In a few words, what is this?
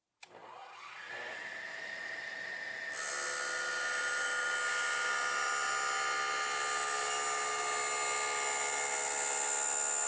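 table saw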